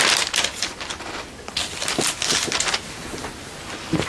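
Crinkling of a silver plastic mailer bag being handled and set aside, loudest in the first half-second, then a few fainter rustles.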